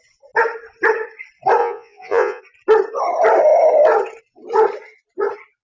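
Dog barking in pursuit of a mountain lion: a rapid series of loud barks, about two a second, with one longer unbroken stretch of sound around the middle.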